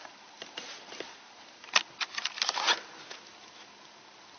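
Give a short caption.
Scattered sharp knocks and clicks with soft rustling between them: handling noise from a kayak, hand and paddle moving through water weeds.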